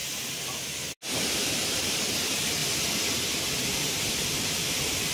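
Steady, even hiss that drops out for an instant about a second in, then carries on slightly louder.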